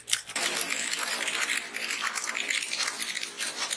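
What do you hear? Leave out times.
Fast touch-typing on a TVS mechanical computer keyboard: sharp key clicks that soon run together into a dense, continuous clatter.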